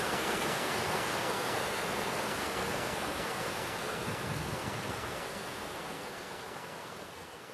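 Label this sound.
river rapids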